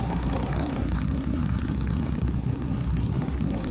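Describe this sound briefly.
Small gasoline engine of a two-stage snowblower running steadily as it throws snow.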